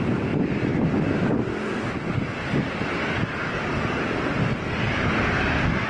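Jet engines of a Boeing 737-900ER (CFM56 turbofans) running on the runway as the airliner turns, a steady rushing roar that grows louder about four and a half seconds in. Wind rumbles on the microphone at the start.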